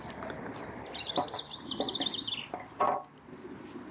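A small bird singing a quick run of high twittering notes for about two seconds, over steady outdoor background noise. A few short knocks and rustles, the loudest about three seconds in.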